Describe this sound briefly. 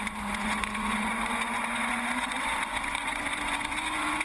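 2006 Yamaha YZF-R1 SP's inline-four engine running hard on track, heard from a camera mounted behind the windscreen. Its pitch rises and falls with the throttle.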